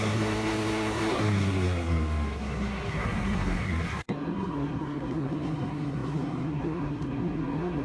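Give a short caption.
A vehicle engine revving.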